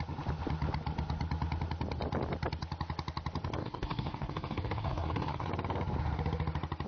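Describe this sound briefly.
Royal Enfield single-cylinder motorcycle engine running under way with a rapid, even exhaust beat, heard from the saddle.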